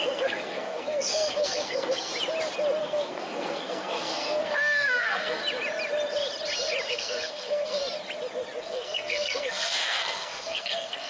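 Wild birds calling at a waterhole: a short low note repeated about three times a second throughout, with scattered higher chirps and one louder call about four and a half seconds in.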